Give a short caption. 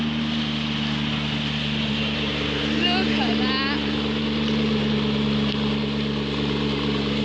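McLaren P1's twin-turbocharged V8 idling steadily.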